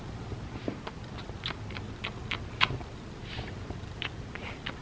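Soft lip smacks and clicks of a person kissing a kitten, scattered irregularly, with faint breaths between them.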